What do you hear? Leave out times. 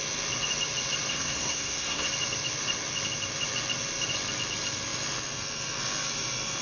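Steady electrical hum and whine from an ultrasonic test rig, with many high, flat tones over a low buzz.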